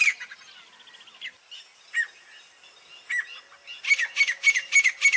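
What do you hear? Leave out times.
Grey francolins calling in four long bouts of fast, loud, closely repeated notes, with short pauses between bouts.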